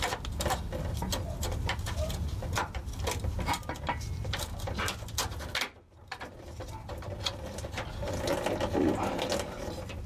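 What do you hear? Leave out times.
Hand tools working at the fuel filter's line fittings and bracket as the old filter is unfastened: irregular metallic clicks and scrapes over a steady low hum.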